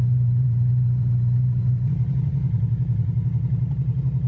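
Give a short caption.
Ducati Multistrada V4 Pikes Peak's 1,158 cc V4 engine idling steadily, run after a fresh oil fill so the oil circulates before the level is rechecked.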